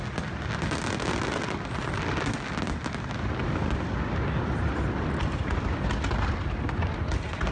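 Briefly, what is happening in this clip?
Aerial fireworks bursting in quick succession, a dense, unbroken run of bangs and crackles.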